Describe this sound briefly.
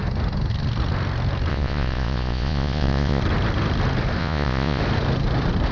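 Go-kart engine running hard, heard from onboard at racing speed, with engine sound from the karts close by. The sound stays loud and steady, dipping briefly a few times.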